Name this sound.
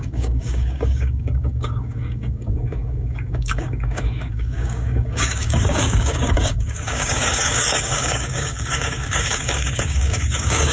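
plastic wrapper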